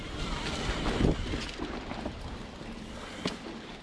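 Mountain bike riding fast down a dirt trail: tyres rolling over dirt and roots, with scattered knocks and rattles from the bike and wind on the microphone. The heaviest knock comes about a second in.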